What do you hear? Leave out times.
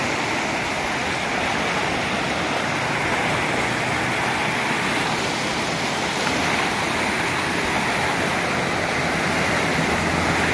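Swift floodwater of the overflowing Cipalebuh River rushing past in a steady, even wash of water noise; the river is in flood and close to topping its concrete bank.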